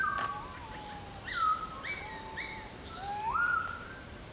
Hualong Ln., Yuchi Township, Nantou County - Birds singing
Birds singing
Zoom H2n MS+ XY
Nantou County, Puli Township, 華龍巷164號, 26 April